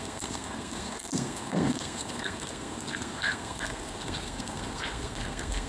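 Domestic cat biting off and chewing blades of cat grass: faint, irregular crunching clicks, with a louder click about one and a half seconds in.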